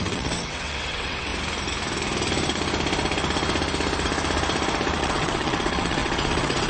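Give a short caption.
Jackhammer breaking pavement in long runs of rapid hammering, easing off briefly between runs.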